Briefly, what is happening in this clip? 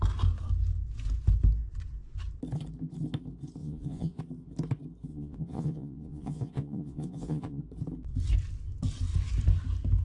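Silicone spatula stirring parboiled new potatoes coated in grated Parmesan and oil in a stainless steel saucepan: irregular soft knocks and scrapes against the pan as the potatoes tumble.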